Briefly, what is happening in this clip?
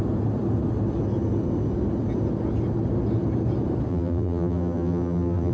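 Steady airliner cabin noise in flight: the drone of engines and rushing air, with a low, even hum that does not change.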